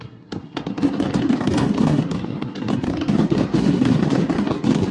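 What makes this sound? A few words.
fireworks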